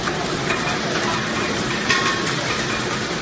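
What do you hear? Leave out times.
Horizontal pillow wrapping machine for small candies running, a steady mechanical noise. Irregular sharp clicks and crackles sound over it.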